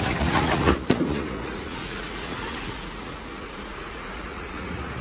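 Loud rushing of water and wind as an inflatable liferaft is deployed down a ship's evacuation chute into the sea, with two sharp knocks about half a second in, settling into a steady rush.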